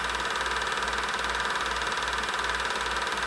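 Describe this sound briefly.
An 8mm film projector running steadily, its motor and film mechanism giving a constant mechanical whirr with a regular low pulse.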